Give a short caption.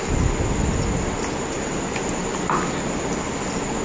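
A hand mixing marinated chicken pieces in a glass bowl, faint.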